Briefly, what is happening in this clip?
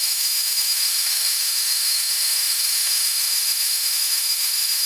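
Delta belt sander grinding down a black pipe nipple pressed against its running belt: a steady, high-pitched hiss with a thin whine.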